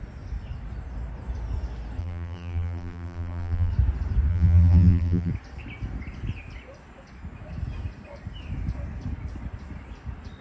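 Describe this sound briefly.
Outdoor countryside ambience: scattered bird chirps over a steady low hum.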